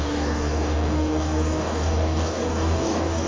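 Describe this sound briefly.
Volvo B7TL bus's Voith automatic gearbox whining as the bus accelerates, heard from inside the bus.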